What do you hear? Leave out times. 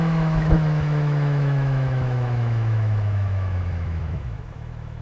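Kawasaki Ninja 1000's inline-four engine and exhaust heard while riding.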